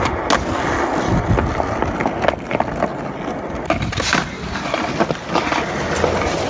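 Skateboard wheels rolling over rough pavement in a steady rumble, with several sharp clacks of the board.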